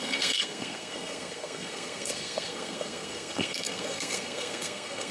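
A few light clinks of utensils against dishes while food is served, the sharpest about half a second in and a few softer ones later.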